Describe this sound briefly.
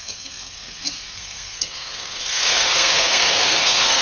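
Okra frying in a steel wok, with a few sharp spatula taps on the metal.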